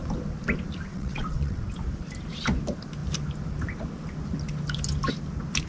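Small irregular drips and splashes of lake water against the boat hull, over a low steady hum.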